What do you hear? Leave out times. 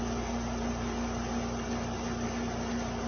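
Steady background hum: an even hiss with a constant low tone, like a running fan or appliance, unchanging throughout.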